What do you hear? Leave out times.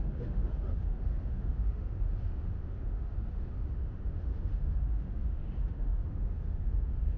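Elevated subway train running along a steel viaduct.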